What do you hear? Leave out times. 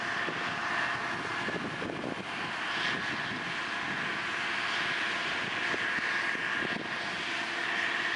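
Case IH 2188 Axial-Flow combine harvesting soybeans: its diesel engine and threshing machinery running steadily under load, with a steady high whine over the engine.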